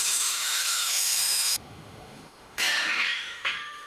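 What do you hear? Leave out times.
A string of metalworking sounds joined by abrupt cuts. An angle grinder cuts steel in a loud, steady stretch.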